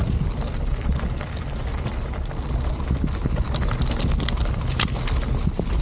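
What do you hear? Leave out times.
Mountain bike rolling downhill on a dirt road: tyres crunching over loose gravel with constant small rattles and knocks from the bike, over a steady low rumble of wind on the microphone.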